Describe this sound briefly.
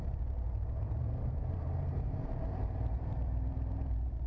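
1995 Chevrolet C/K 1500 pickup driving along a road, heard from inside the cab: a steady engine and road rumble.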